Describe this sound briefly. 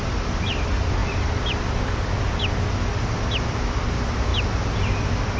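American robin hatchlings giving faint, thin begging peeps.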